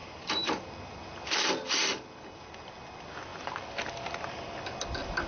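Hand tools clicking and clinking on a lawn mower engine's carburetor linkage while the choke cable is being disconnected. There is a short metallic ring about half a second in, two louder knocks close together about one and a half seconds in, then scattered small clicks.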